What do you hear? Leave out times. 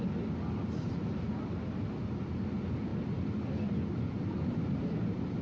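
MBTA Green Line light-rail car running through a subway tunnel, heard from inside the car: a loud, steady low rumble of wheels on rail and traction motors.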